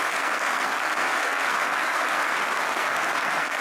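A crowd applauding, a steady even clapping that eases off slightly near the end.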